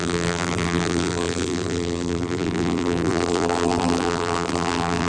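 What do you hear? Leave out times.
Several dirt-track race car engines at full racing speed, their pitch wavering as they go round the oval.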